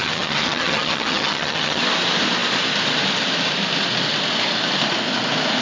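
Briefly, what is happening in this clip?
Hornby Dublo A4 Pacific model locomotive, with its horseshoe-magnet motor, running with tinplate coaches on tinplate track: a steady whirr of motor and wheels on the rails.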